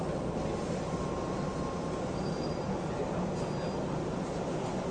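MBTA Red Line subway car running along the track, a steady rumble and rail noise heard from inside the moving car.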